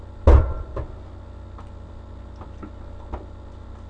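A single sharp knock about half a second in, then a few faint, scattered clicks over a low steady hum.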